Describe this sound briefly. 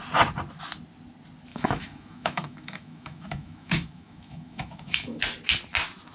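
Light metallic clicks and clinks of steel pit bike gearbox gears and shaft being handled and fitted together.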